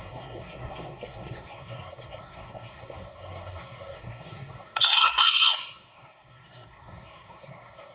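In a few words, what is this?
junglefowl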